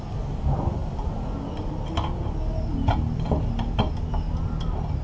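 Scattered light metallic clicks and taps as a screwdriver works against a metal motorcycle engine part in hand, a few irregular ticks a second, over a low steady hum.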